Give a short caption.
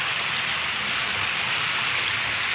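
HO-scale model train running on the layout's track.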